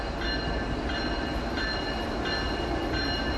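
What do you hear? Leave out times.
Union Pacific coke train's diesel locomotives approaching: a low rumble that grows steadily louder, with high ringing tones repeating throughout.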